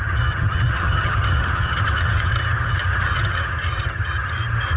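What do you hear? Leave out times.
Airflow buffeting the microphone of a pilot-mounted action camera in paraglider flight.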